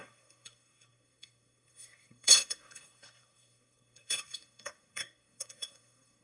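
Metal spoon and fork clinking and scraping on a glass plate and bowl while eating, in scattered short clinks, the loudest about two and a half seconds in and a run of them in the last couple of seconds.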